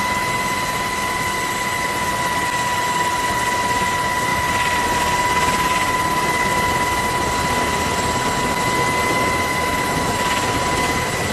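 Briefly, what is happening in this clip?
SH-60 Seahawk helicopter running, heard from inside its cabin: a steady rushing noise with a steady high whine.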